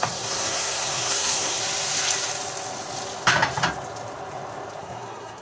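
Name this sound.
utensil on bowl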